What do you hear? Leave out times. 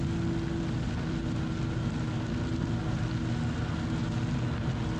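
Truck-mounted leaf vacuum running and sucking leaves through its large hose.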